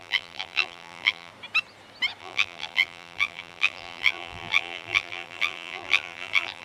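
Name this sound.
flamingo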